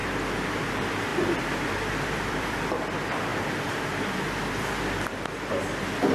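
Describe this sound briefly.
Steady hiss of background noise, with a few faint, brief murmurs of voices.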